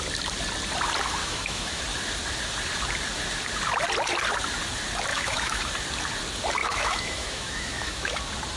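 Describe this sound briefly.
A person wading in a shallow river, with several separate splashes and sloshes of water spread through. These sit over a faint, steady rush of the stream.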